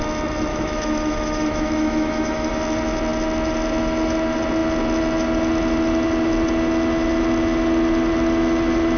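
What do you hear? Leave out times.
2021 Kawasaki ZX-6R's 636 cc inline-four on its stock exhaust, running at a steady highway cruise with a high, even engine note.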